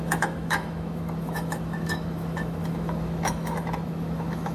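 Light metallic clinks and clicks as carriage bolts are slid through the holes of a steel air-spring bracket, several in the first second and a couple more near the middle, over a steady low hum.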